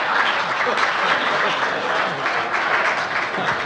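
Audience applauding steadily in response to a joke's punchline, with a few voices among the clapping.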